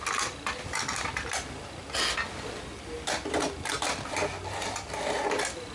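Irregular clicking and clattering of small metal and plastic Lionel toy train parts being handled and pushed together by hand.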